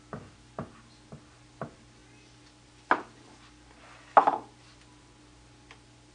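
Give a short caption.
Soap-making bowl and plastic utensils handled on a countertop.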